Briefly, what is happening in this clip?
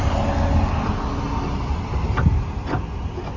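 Steel tow eye being screwed by hand into the threaded towing socket of a VW ID.4's front bumper, giving scattered light clicks and knocks as it turns.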